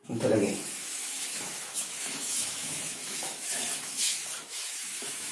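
A board duster wiping writing off a whiteboard in repeated strokes, a soft rubbing hiss.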